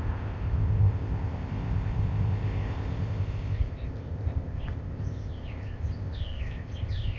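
A low, steady engine drone lasts until about three seconds in. After that, songbirds chirp in a run of quick calls that rise and fall in pitch.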